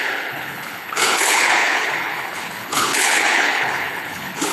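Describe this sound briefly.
Squash rally.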